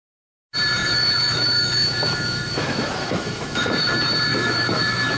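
A desk telephone ringing, twice, each ring about two seconds long with a second's pause between them, after a brief dropout to silence.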